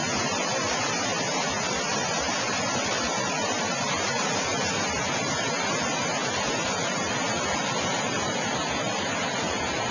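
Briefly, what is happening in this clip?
Creek water rushing over rock ledges and small cascades, a steady, loud rush.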